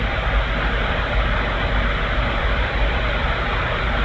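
Steady low background hiss with a faint low hum: microphone room tone.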